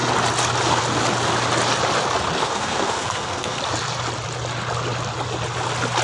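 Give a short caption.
Seawater sloshing and lapping against a pier, a rushing noise that swells and eases.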